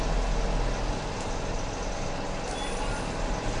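Steady background noise with a constant low hum, with no distinct event standing out.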